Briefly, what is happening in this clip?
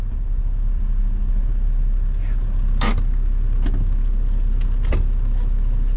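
Toyota Land Cruiser 70's 1HZ straight-six diesel engine running while the truck is driven on a dirt road.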